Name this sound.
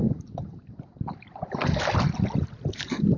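rowing oars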